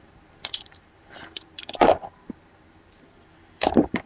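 Duct tape rolls and craft items being packed into a storage box by hand: scattered light clicks and taps, with one sharp knock about halfway through.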